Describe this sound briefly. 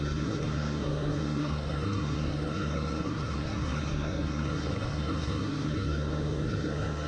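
Yamaha YZF-R125's single-cylinder four-stroke engine running under way at steady cruising revs, with wind and road noise.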